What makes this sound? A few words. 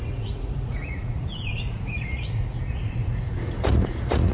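car door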